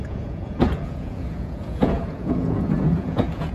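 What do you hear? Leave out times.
A train hauled by Class 33 diesel locomotive 33002 rolling slowly past, the coaches' wheels clicking over rail joints at irregular intervals, with a low steady drone coming and going.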